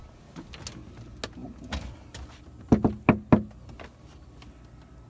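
Footsteps on wooden boards, then a quick run of three or four loud knocks on a door, with a hollow ring.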